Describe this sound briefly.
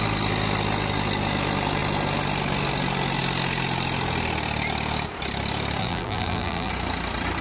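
Diesel engines of a Swaraj tractor and a JCB backhoe loader running steadily.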